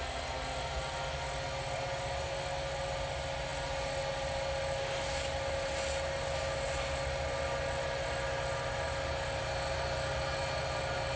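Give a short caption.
A BB40-2 diesel-electric locomotive at the head of an approaching freight train, running as a steady low throb with a high whine held on one pitch, slowly growing louder.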